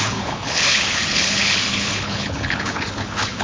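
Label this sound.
concrete float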